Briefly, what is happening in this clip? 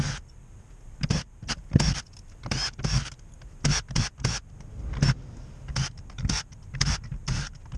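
A cordless drill-driver in many short bursts, backing bolts out of an automatic transmission valve body, with clinks and scrapes of small metal parts.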